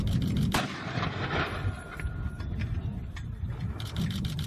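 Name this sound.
mortar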